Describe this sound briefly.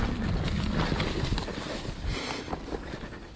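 Wind buffeting the microphone while riding a mountain bike on a dirt trail, with a low rumble that swells and fades and frequent short knocks and rattles from the bike over bumps.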